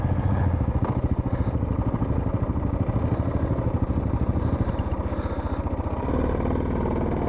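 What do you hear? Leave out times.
Single-cylinder dual-sport motorcycle engine pulling up a rocky climb, the revs rising and falling, with gravel and stones clattering under the tyres.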